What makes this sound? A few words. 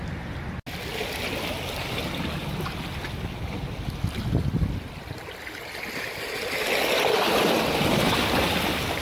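sea waves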